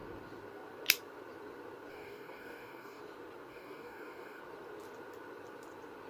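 A single sharp click about half a second in, from the small device being handled, over a faint steady background hum, with a few very faint ticks later on.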